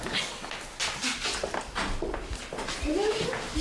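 Footsteps of several people walking across a hard floor, a series of quick uneven taps. Voices come in over them near the end.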